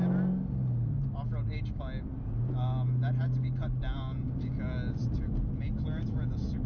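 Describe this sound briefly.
Supercharged 2007 Mustang GT's 4.6-litre V8 and exhaust heard from inside the cabin.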